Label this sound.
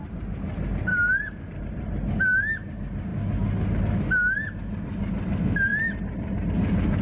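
diesel locomotive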